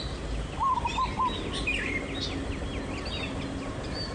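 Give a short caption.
Zebra dove (perkutut) cooing.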